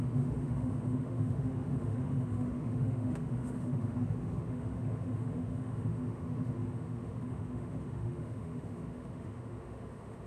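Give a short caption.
Road and engine noise of a car heard from inside the cabin while driving, a steady low hum.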